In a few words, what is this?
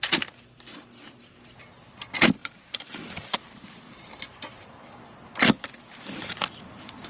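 post-hole digger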